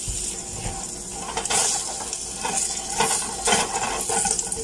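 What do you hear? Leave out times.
Light, intermittent crackling in a hot oiled Kobach fry pan.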